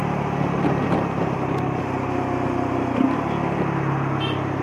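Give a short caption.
Bajaj Pulsar F250's single-cylinder engine and exhaust under way, pulling up through the gears.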